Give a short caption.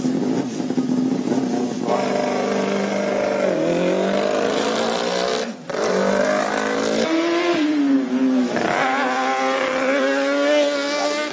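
Formula Student race car's engine revving hard on track.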